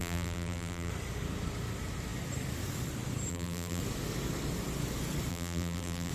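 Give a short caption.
Steady low rumble of motorbike engines and road noise while riding in slow town traffic among other motorbikes and scooters.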